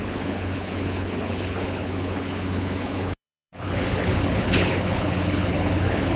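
Steady machine hum of running bakery ovens, with a strong low drone. The sound cuts out completely for a moment about three seconds in, then resumes unchanged.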